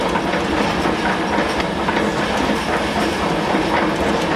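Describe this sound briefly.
Cassoli RA C1 toilet-roll wrapping machine running.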